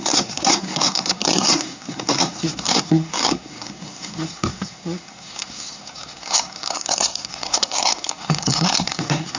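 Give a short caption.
MF8 Gigaminx, a plastic dodecahedral twisty puzzle, being turned by hand. Its layers clack and click in quick runs, with short pauses between them.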